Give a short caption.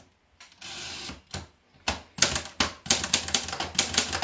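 Imperial portable manual typewriter being typed on.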